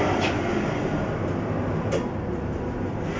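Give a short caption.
Carriage of a homemade CNC router sliding along its metal gantry rails, pushed by hand with the lead screws not yet attached.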